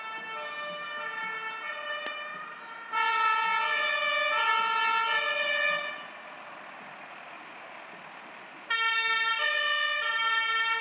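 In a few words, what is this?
fire engine siren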